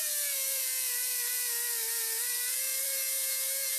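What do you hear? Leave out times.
Small handheld rotary sander with an abrasive sanding disc grinding rust off a steel axe head: a steady whine with hiss.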